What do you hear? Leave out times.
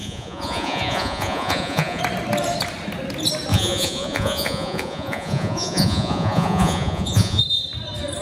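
Basketball dribbled on a hardwood gym floor, with repeated low thumps, under the voices of spectators and players talking and calling out.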